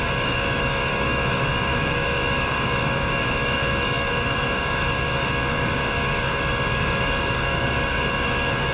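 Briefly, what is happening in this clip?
Steady electrical hum with several fixed high tones over a faint hiss, from an ultrasonic bath and probe setup running with a small circulation pump.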